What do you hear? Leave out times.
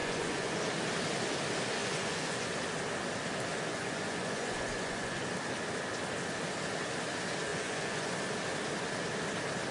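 Steady rainfall: an even, unbroken hiss of rain, with a faint steady high-pitched tone running through it.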